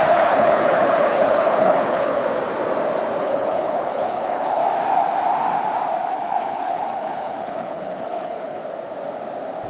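A steady, hissing drone with a low hum in the middle range, slowly dying away.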